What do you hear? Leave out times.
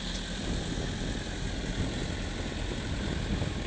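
Caterpillar backhoe loader's diesel engine running steadily at idle, with a few short clicks over it.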